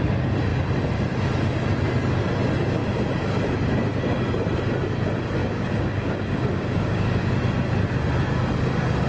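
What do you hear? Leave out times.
Freight train of tank cars rolling slowly past, wheels clicking over the rail joints.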